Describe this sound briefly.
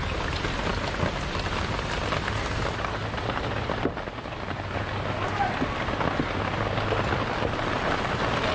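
Steady rain pattering on surfaces, a dense hiss of fine drops.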